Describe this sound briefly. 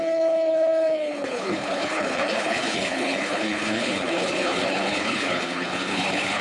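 Racing motorcycle engines on a dirt grasstrack, several running together and rising and falling in pitch as they accelerate, shift and back off.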